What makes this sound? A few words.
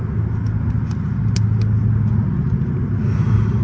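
car engine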